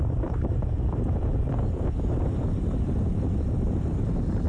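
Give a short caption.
Heavy wind rumble on the microphone of a camera riding on a moving road bike, with tyre noise from the gravel tyres on a dirt track.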